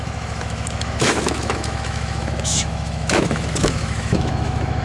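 Wooden sawmill slabs tossed onto a pile of offcuts, knocking and clattering against each other in three or four sharp hits. Under them a steady engine hum runs throughout: the sawmill's engine idling.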